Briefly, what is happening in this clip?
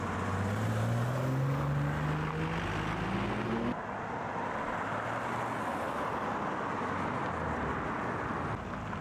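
Cars pulling away one after another, each engine revving and accelerating past with a rising pitch, with abrupt cuts between the cars.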